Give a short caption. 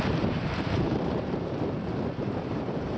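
Wind buffeting a microphone riding along on a moving bicycle, mixed with road and traffic noise, as a steady loud rush.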